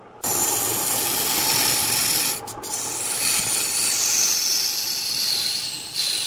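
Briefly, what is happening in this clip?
A turning gouge cutting into spinning wood on a lathe, a steady scraping hiss with a thin whistle in it, broken by several brief gaps as the cut stops and starts.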